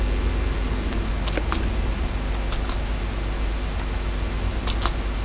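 A few faint, sharp computer mouse clicks, two of them close together near the end, over a steady electrical hum.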